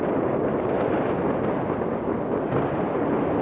"New Year night in the time of COVID19": soundscape.
Chapter CL of Ascolto il tuo cuore, città. I listen to your heart, city
Monday December 28th 2020. Fixed position on an internal terrace at San Salvario district Turin, about seven weeks of new restrictive disposition due to the epidemic of COVID19.
Start at 11:46 a.m. end at 00:46 p.m. duration of recording 01:00:00
Piemonte, Italia, December 2020